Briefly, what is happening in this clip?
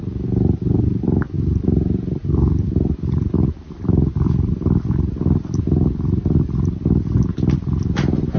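A domestic tabby cat purring steadily and faintly while being stroked.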